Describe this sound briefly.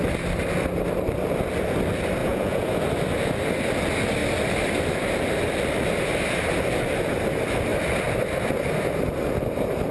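Turbocharged Audi S4 engine, heard from on board, accelerating.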